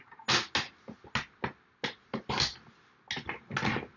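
Card stock and a paper trimmer being handled and used to cut card: a quick series of about a dozen sharp taps and knocks, the loudest about half a second in, with a couple of longer scrapes near the end.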